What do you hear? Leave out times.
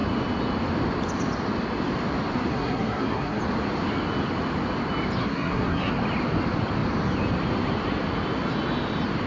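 Steady outdoor background rumble and hiss, with a few faint bird chirps scattered through.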